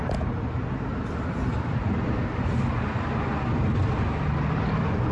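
Steady low rumble of background noise, with two light clicks just after the start.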